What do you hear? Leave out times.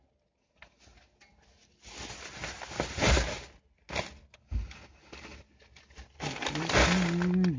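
Plastic grocery bags rustling as they are lifted and set down in a car's trunk, coming in several separate bursts with short knocks between quiet stretches.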